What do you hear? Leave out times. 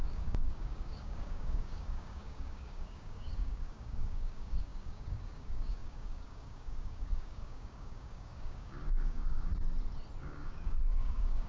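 Small birds chirping in short, high calls, some in quick pairs, over a loud, gusting rumble of wind on the microphone.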